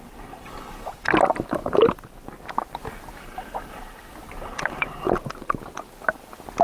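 Water sloshing and splashing around a camera in a waterproof housing, muffled by the case, in irregular bursts with short knocks. The loudest bursts come about a second in and near the end.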